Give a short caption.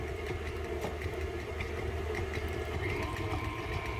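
Electric stand mixer running at a steady speed, its motor humming as the flat beater turns through a thick creamed mixture in a stainless steel bowl.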